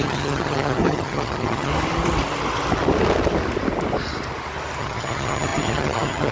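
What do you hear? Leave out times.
Wind buffeting a phone's microphone over the steady rumble of road traffic.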